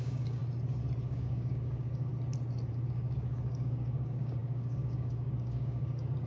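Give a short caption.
Steady low hum with faint mouth sounds of chewing a burger over it.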